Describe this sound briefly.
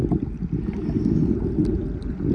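Muffled underwater noise heard through a camera's waterproof housing: an uneven low rush of moving water with scattered clicks and gurgling bubbles.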